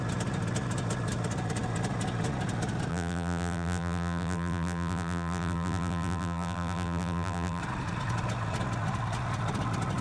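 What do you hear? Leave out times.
1979 Suzuki GT550's air-cooled two-stroke three-cylinder engine idling steadily.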